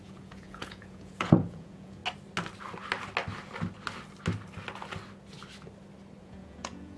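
Kitchen handling noises on a tabletop: a thump about 1.3 s in as a plastic oil bottle is set down, then a run of light knocks, clicks and rustles as the hands work around a plastic mixing bowl of dough.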